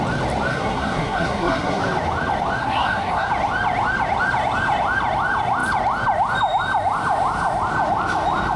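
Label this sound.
siren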